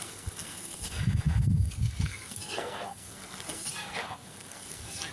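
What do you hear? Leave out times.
Dry, gritty sand-cement mix with small stones being crushed by hand and poured through the fingers, the grains trickling and crunching in short scattered bursts.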